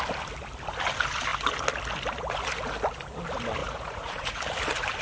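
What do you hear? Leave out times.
Shallow muddy water sloshing and splashing as hands dig in the mud and legs wade through it, with many small irregular splashes and drips.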